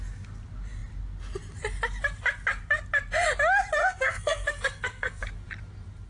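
A person giggling in quick short bursts for a few seconds, starting about one and a half seconds in, over a low steady hum.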